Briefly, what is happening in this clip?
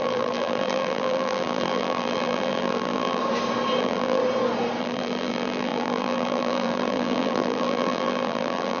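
UNION PC 130 CNC floor-type horizontal boring mill running.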